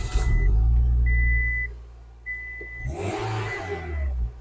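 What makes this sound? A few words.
car engine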